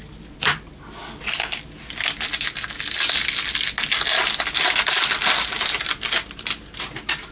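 A baseball card pack's wrapper being torn open and crinkled, a dense crackling rustle that runs for several seconds. A single sharp click just under a second in is the loudest sound.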